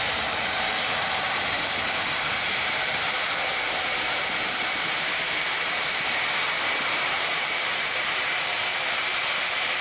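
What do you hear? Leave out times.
Boeing 777 twin jet engines at takeoff power during the takeoff roll. The jet noise is loud and steady, with a thin high whine running through it.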